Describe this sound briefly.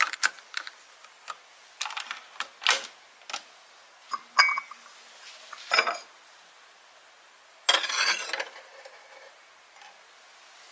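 A capsule coffee machine and a china cup and saucer being handled, with irregular clicks, taps and clinks of plastic and porcelain.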